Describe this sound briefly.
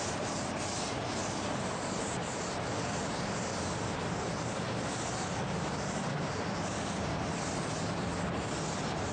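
Chalkboard duster wiping across a chalkboard in repeated rubbing strokes.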